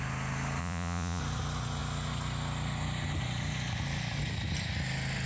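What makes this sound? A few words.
garden tractor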